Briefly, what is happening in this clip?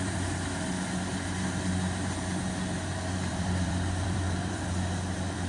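Kubota DC-70 Plus combine harvester's diesel engine running steadily as the machine cuts rice, growing louder as it comes closer.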